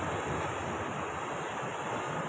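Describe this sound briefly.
Marksan K-BOS MS-1200 combine harvester running steadily as it cuts wheat, its engine and threshing machinery a continuous dense drone.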